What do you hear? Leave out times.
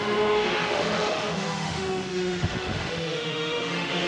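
Several mini stock race cars' engines running at speed around a short oval track, their overlapping tones drifting up and down in pitch.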